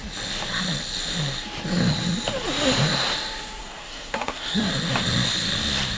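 A person snoring: two long snores, the second starting about a second after the first ends.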